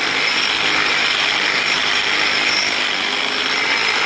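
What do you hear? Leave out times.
Handheld angle grinder with a diamond pad grinding a concrete slab.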